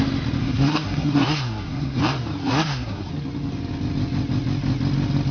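Kawasaki Zephyr 400χ's air-cooled inline-four engine running. It is blipped about four times in the first three seconds, then settles to a steady idle. It is running on a freshly fitted battery that cured a no-start.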